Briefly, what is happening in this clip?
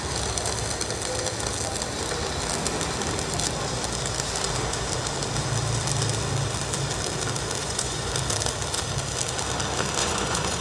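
Two stick (MMA) welding arcs burning 4 mm electrodes at once, fed by Protech MK200 and Jacpro MMA325 inverter welders.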